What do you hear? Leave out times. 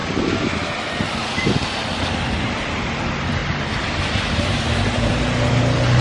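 City street traffic on a wet, slushy road: tyres hissing and engines running.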